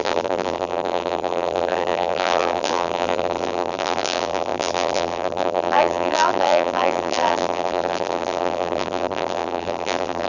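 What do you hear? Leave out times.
Interior noise of a moving New York City subway car: a steady rumble of the train running.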